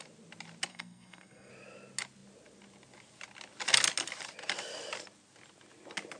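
Scattered light clicks and taps of a hand moving small toy pieces on a marble set, with a short burst of clattering about three and a half seconds in.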